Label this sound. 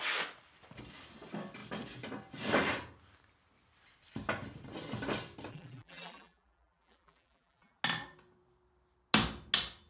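hammer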